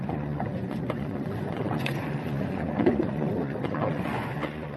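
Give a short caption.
Small fishing boat's engine running steadily, with a few knocks on deck.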